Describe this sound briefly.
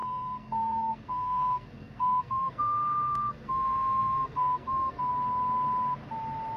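A slow tune of clear, whistle-like single notes, blown on something held to the mouth.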